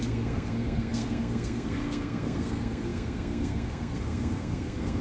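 JR 205-series electric commuter train pulling out of the platform, a steady hum of motors and running gear with light clicks from the wheels scattered throughout.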